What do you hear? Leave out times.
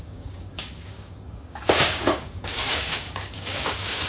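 Packaging being handled: faint light clicks.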